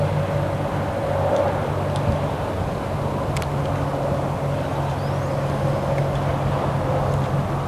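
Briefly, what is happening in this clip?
Steady highway traffic.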